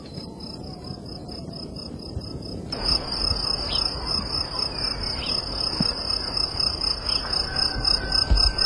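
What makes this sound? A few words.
cricket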